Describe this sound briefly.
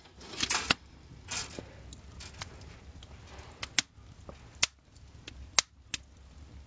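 Wood fire burning in a fireplace, crackling with sharp, irregular pops and two short spells of hissing.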